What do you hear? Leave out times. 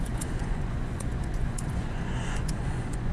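A steady low room hum, with scattered light ticks and scratches of a stylus writing on a tablet screen.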